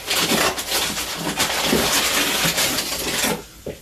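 Rustling of cardboard and plastic packaging as a camera body is lifted out of its box in its wrapping, with a few light knocks; the rustling pauses briefly near the end.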